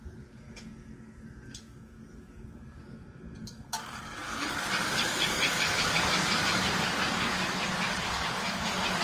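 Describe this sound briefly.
American Flyer S-gauge toy train running on its track.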